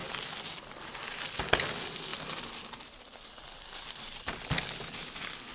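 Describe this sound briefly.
Mountain bike rolling off small stone drops: tyres crunching over gravel, with several sharp thumps as the wheels come down.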